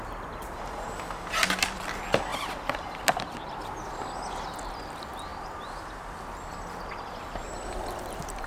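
A few sharp knocks and clatters, bunched together about one and a half to three seconds in, as plastic trays and fish are handled on a table, over a steady outdoor background hiss.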